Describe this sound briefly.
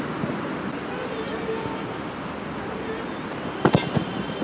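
A football kicked hard in a free kick.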